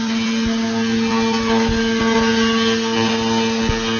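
2000 W handheld fiber laser cleaning head ablating rust from steel: a steady buzz with a hiss over it and a few faint ticks.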